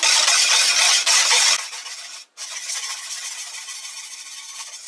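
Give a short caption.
Wire whisk beating batter in a stainless steel bowl.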